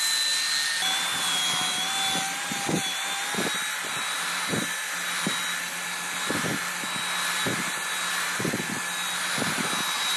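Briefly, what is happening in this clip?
Handheld electric power tool running against wood: a steady high whine that sags slightly in pitch now and then under load.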